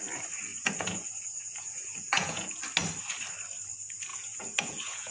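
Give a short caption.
Chicken pieces in thick simmering sauce in a non-stick wok, stirred with a wooden spatula: wet sloshing and bubbling with irregular knocks of the spatula against the pan. A steady high-pitched whine runs underneath.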